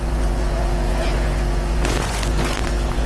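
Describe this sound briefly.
Close-up eating sounds: fingers squishing and mixing rice with fish curry on a plate.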